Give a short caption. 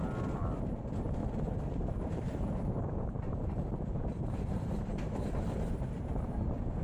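Indian Railways passenger express train running at speed, heard from an open coach doorway: a steady rumble of wheels on rails.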